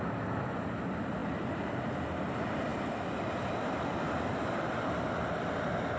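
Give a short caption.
Boeing 737-700's two CFM56-7 turbofan engines running at taxi power as the jet taxies past and turns away: a loud, steady jet engine roar.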